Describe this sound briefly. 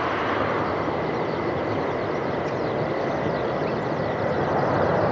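Distant jet noise from a Boeing 747-8F's four General Electric GEnx-2B turbofans as the freighter rolls out after touchdown.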